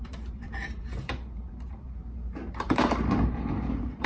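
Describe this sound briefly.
Plastic clicks and knocks as the ink-tank caps and the hinged tank cover of an Epson EcoTank ET-3850 are pushed shut.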